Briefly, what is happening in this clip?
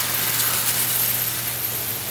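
Pre-war Lionel electric toy trains running on tinplate track, a steady rattling clatter of wheels and motors on the rails over a constant low hum.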